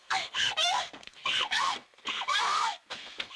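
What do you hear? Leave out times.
A woman screaming and crying out in short, high, wavering cries, over and over.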